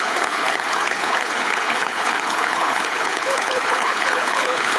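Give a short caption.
Opera house audience applauding steadily, a dense, unbroken clapping, with a few voices calling out over it now and then.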